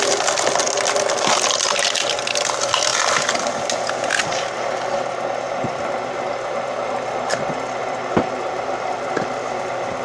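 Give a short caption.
Firewood splitting machine running steadily with an engine hum while logs are split.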